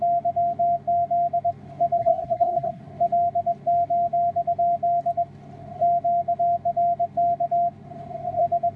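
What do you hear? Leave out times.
Morse code (CW) on the 160-metre amateur band from a software-defined radio receiver: a single steady tone keyed on and off in quick dots and dashes, over faint band hiss and a low steady hum.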